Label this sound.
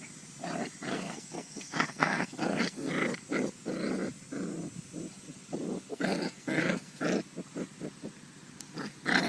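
puppy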